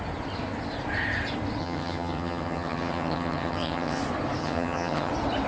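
Chickens and other penned birds calling in short scattered calls, one brief call standing out about half a second in, over a steady low hum.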